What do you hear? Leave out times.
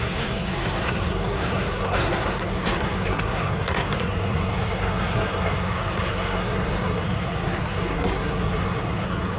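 A tractor engine idling steadily in the background. Over it come a few sharp plastic clicks and knocks.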